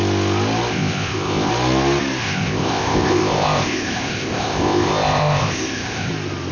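Honda GX25 four-stroke brush cutter engine revved up and back down four times, then dropping back to a steady idle near the end.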